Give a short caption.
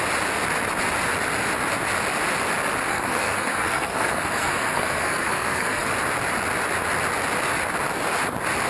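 Steady, loud rush of wind over the onboard camera of a low-flying radio-controlled airplane, mixed with the plane's motor and propeller running.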